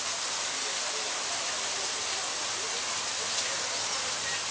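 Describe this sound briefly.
Small waterfall pouring from a rock grotto into a pond: a steady hiss of falling water.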